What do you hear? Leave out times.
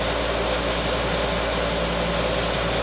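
Electric vibrating motor running steadily, shaking a steel washplant feeder table loaded with dirt: a constant hum with a noisy hiss over it. Its counterweights are set back to reduce the vibration and the feed speed, which now feeds the dirt at a rate judged pretty good.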